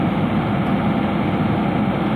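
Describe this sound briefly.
Mitsubishi Triton pickup engine idling steadily while stuck in mud, held running as the engine cools after its temperature rose.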